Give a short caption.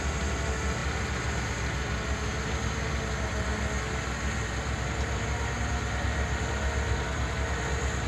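John Deere forestry harvester's diesel engine running steadily as the machine drives along on its tracked bogies: an even, low rumble with a steady hum.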